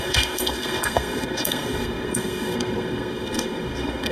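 Half a dozen light clicks and taps from a battery pack and jumper wires being handled and connected, all in the first two seconds or so, with a faint steady hum underneath.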